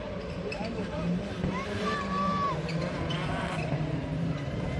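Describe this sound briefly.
Rallycross Supercar engines racing on the circuit, revving up and down through the gears.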